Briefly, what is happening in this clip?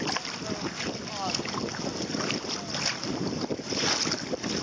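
Wind buffeting the microphone over choppy water slapping against a kayak hull.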